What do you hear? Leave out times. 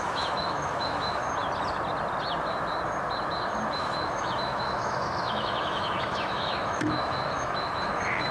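Small birds chirping again and again over a steady outdoor hiss.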